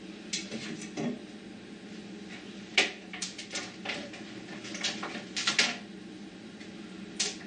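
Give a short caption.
Scattered light clicks, clacks and knocks of cables, plugs and hard objects being handled and set down, coming in short clusters over a steady low background hum.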